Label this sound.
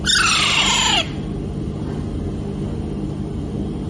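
parrot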